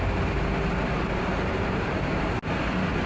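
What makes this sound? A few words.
bus engine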